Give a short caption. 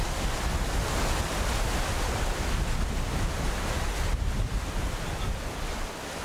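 Wind blowing on the microphone over the steady wash of choppy sea water and waves.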